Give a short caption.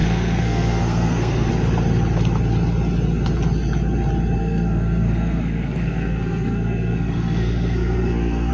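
A motor vehicle's engine running steadily: a constant low rumble with no revving, holding its level for the whole stretch.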